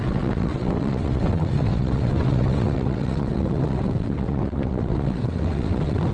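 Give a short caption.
Steady wind rush on the microphone over the running engine and tyre noise of a Honda CTX700N motorcycle's 670 cc parallel-twin, cruising at highway speed around 50 mph.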